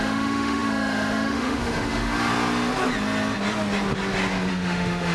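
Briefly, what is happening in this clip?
Toyota MR2 AW11 rallycross car's engine heard from inside the cockpit, driven hard: its pitch steps up and down several times with gear changes and throttle.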